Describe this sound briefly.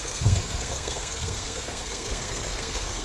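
Pond water trickling steadily.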